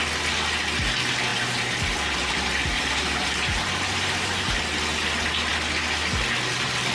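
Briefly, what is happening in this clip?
Water running steadily in a bathtub.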